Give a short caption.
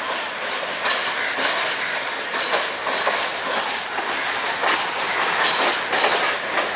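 Diesel multiple unit carriages rolling past at low speed, wheels clattering over rail joints and points.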